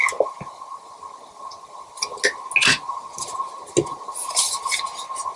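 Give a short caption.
Trading cards being handled and set down on a wooden table: scattered soft clicks and brief slides.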